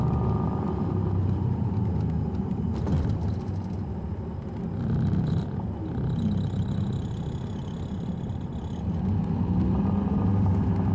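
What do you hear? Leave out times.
Caterpillar C13 ACERT diesel of a 2007 MCI D4500CL coach heard from inside the bus, its engine speed stepping up and down as it drives.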